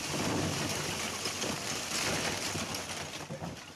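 Lumps of water-quenched charcoal sliding and clattering out of a tipped metal drum onto a plastic tarp: a dense rattle of many pieces, loudest in the first three seconds, with two surges.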